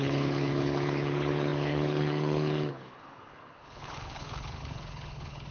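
1998 Chevy Prism's four-cylinder engine, running on chocolate milk in place of engine oil, holding a steady loud note for about three seconds, then dropping abruptly to a quieter, rhythmic idle as the car stops. The engine is still running despite the milk in the crankcase.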